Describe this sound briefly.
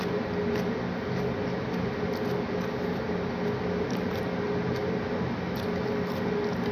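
Eating by hand and chewing: faint scattered wet smacks and clicks over a steady machine hum.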